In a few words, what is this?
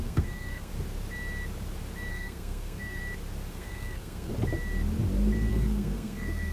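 reverse beeper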